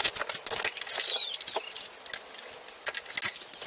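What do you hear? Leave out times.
Socket ratchet clicking faintly as the intake manifold fasteners are run down.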